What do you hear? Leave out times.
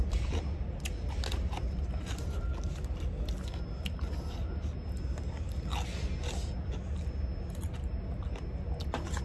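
Close-up chewing of spicy rice-noodle salad with pork ear and raw radish: wet mastication with short, crisp crunches scattered throughout.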